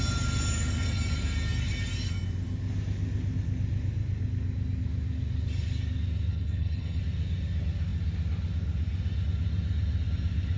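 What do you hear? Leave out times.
Freight train passing close: the diesel locomotives run with a strong low rumble.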